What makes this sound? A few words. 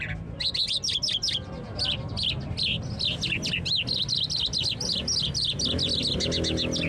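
songbird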